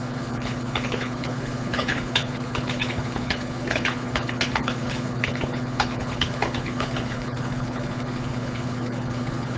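Scattered sharp clicks of a computer mouse and its scroll wheel while a long spreadsheet list is scrolled, thickest in the middle stretch, over a steady low electrical hum.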